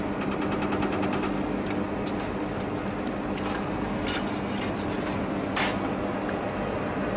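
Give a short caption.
BHJ 300W pulsed laser welding machine firing runs of rapid, evenly spaced clicking pulses on stainless steel, starting and stopping in bursts. Its cooling unit hums steadily underneath.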